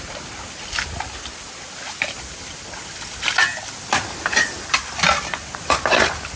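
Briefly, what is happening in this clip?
Irregular knocks and clinks of hard objects being handled.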